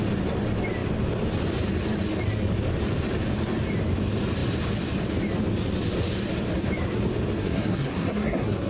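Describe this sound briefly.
Loaded tank cars of a CSX crude oil train rolling past close by.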